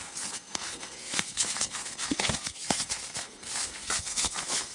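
A stack of Pokémon trading cards being flicked through quickly by hand: short, dry card-on-card flicks, several a second, at an uneven pace.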